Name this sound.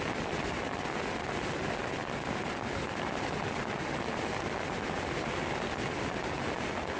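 rain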